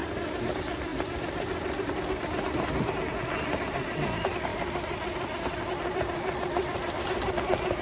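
Traxxas TRX-4 Ford Bronco RC crawler's electric motor and geartrain whining at one steady pitch as it crawls slowly up a rock slab, with scattered light clicks.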